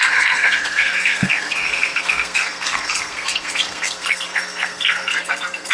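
Audience applauding, strongest at the start and gradually thinning out, with a brief low thump about a second in.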